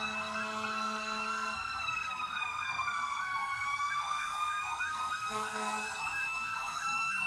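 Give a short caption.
Several fire truck sirens sounding at once, their slow wails rising and falling out of step with each other.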